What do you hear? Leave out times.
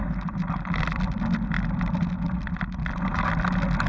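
Bike ride over a rough dirt trail, heard from a camera mounted on the bike: a loud, steady drone with constant rattling and jolts from the bumpy ground.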